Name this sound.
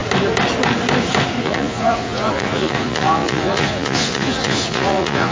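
hammer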